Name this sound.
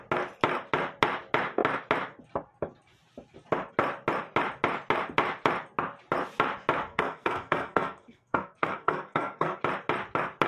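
hammer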